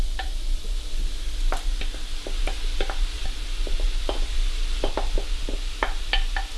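Wooden spoon scraping and knocking against a ceramic bowl as chicken and mixed vegetables are tipped into a frying pan, in irregular clicks over a steady sizzle from the hot pan.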